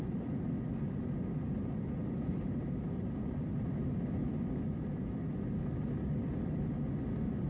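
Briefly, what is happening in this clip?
Steady cabin noise inside an Airbus A321 taxiing: a low, even rumble of the jet engines at low thrust, with the airframe rolling over the taxiway and a few faint steady tones above it.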